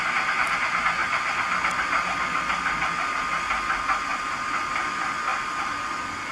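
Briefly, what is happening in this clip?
DCC sound decoder in an OO-gauge model locomotive playing its loco sounds through the model's small speaker: a hiss with a fast, even patter that slowly gets quieter.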